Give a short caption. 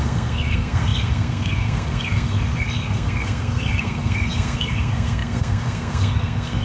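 Steady low outdoor rumble on the microphone.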